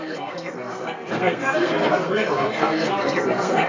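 Background hubbub of many people chatting at once, overlapping voices with no single speaker standing out, growing a little louder about a second in.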